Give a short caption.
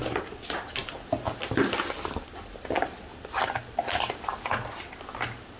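Photocards and plastic binder sleeves being handled: faint, irregular clicks and crinkles as cards are slid out of and into the pockets.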